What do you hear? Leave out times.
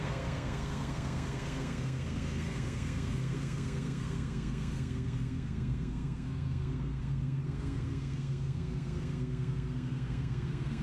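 Lawn mower engine running steadily at working speed.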